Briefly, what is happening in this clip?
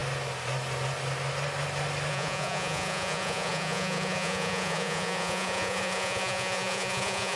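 Diesel pickup truck engine revving up under load, its pitch rising slowly.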